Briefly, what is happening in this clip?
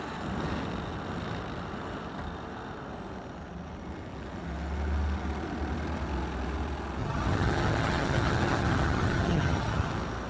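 Drill press running as its bit bores holes through the steel tang of a knife blade, a steady mechanical sound that swells and fades as the bit cuts.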